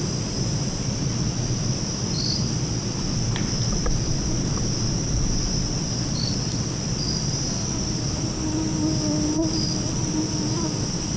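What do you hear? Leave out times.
Evening insect chorus in hardwood bottomland woods: a steady, high-pitched trilling that never lets up, with a couple of faint ticks.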